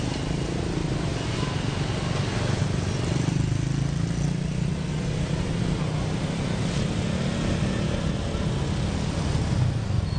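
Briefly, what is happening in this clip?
Busy street traffic: a steady rumble of small motorcycle engines and cars running close by.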